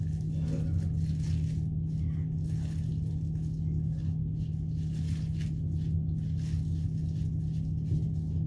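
Soft, irregular rustling and handling as plastic-gloved hands work hair dye through hair, over a steady low hum.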